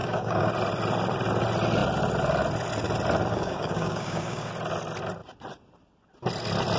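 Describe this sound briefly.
Scroll saw running, its reciprocating blade cutting through two stacked boards along a pattern line in a steady buzzing rasp.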